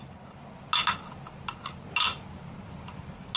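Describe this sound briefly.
Two Bakelite bangles knocked against each other by hand.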